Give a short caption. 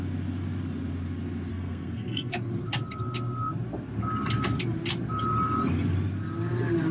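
Cat wheel loader's diesel engine running steadily, heard from inside the cab.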